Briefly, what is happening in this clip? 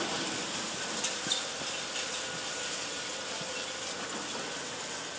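High-reach demolition excavator crunching into a concrete building with its jaw attachment, giving a steady grinding, crackling din of breaking concrete and falling debris, with hissing from a water spray for dust control.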